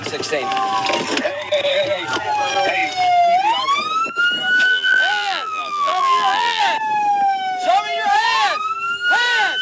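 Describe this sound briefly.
Police cruiser siren wailing in repeated rising-and-falling sweeps over heavy road and wind noise at high speed.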